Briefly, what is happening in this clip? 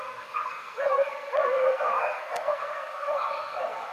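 A pack of beagles baying in chorus while running a hare, the hounds giving tongue on its scent. Several voices overlap in wavering, drawn-out cries that start abruptly and keep going.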